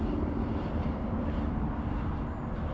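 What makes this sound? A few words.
engine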